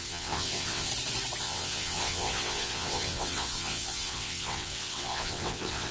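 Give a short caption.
Kitchen sink faucet running, its spray splashing over a wet kitten held under it and down into a plastic basin.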